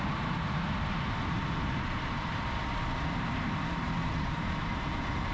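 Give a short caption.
Sur Ron Light Bee electric dirt bike riding.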